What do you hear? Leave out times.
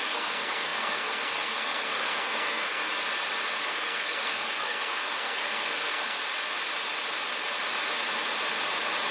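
Fairchild J44 turbojet engine running steadily.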